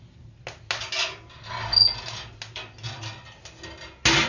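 Fire crackling with small clicks and pops in a steel wood stove, a brief high squeak about two seconds in, then a loud metal clank near the end as the stove door is shut.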